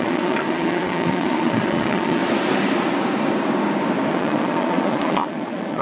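Cooling fans on a homebuilt CB base amplifier running with a steady airy hiss and a faint thin whine, with a single click about five seconds in.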